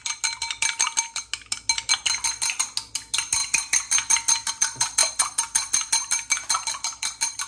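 Chopsticks beating an egg in a small glass bowl, knocking the sides at about six strokes a second in a fast, even rhythm. Each knock leaves the glass ringing briefly.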